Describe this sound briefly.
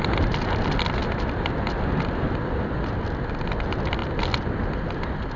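Electric bike riding along a paved path.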